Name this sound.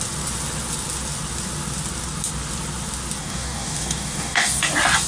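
frying garlic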